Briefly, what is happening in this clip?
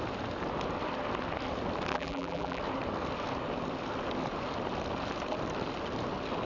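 Mountain bike rolling fast along a dirt forest track: a steady rush of wind on the microphone over the tyres' rolling noise, with small rattles and clicks from the bike.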